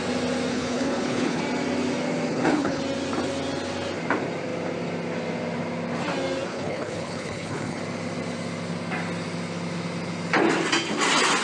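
Zato Cayman FCE20R hydraulic demolition shear working scrap steel, its carrier machine's engine and hydraulics running steadily. A few sharp metal knocks, then a burst of clanking and scraping about 10.5 seconds in as the jaws take hold of a steel I-beam, followed by a couple more knocks.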